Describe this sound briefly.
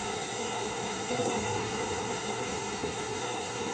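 Flash-flood torrent of muddy water rushing through town streets: a loud, steady rush of water.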